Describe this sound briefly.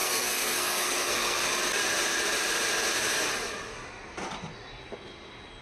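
Handheld hair dryer blowing hot air through the hair.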